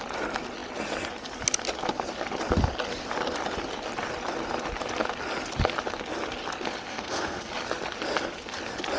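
Mountain bike rolling fast down a gravel road: tyres crunching over loose gravel with a constant patter of small clicks and rattles from the bike, and a few low thumps about three seconds apart as it goes over bumps.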